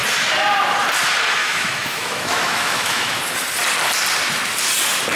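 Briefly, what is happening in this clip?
Ice hockey play: skate blades scraping and carving the ice, with sticks clacking and spectators calling out.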